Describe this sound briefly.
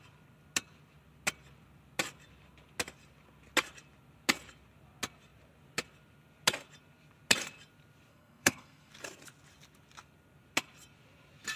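Steel garden hoe blade chopping into hard, lumpy soil, breaking up the clods.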